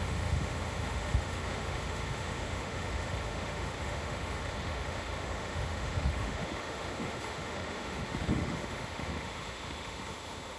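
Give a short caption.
Mercedes-Benz Actros 2541 truck's diesel engine running steadily while it powers the Palfinger PK44002 loader crane's hydraulics as the boom extends and swings.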